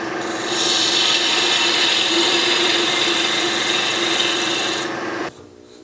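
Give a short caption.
Spindle gouge cutting apple wood spinning on a wood lathe.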